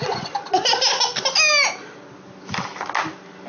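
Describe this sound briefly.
A baby giggling.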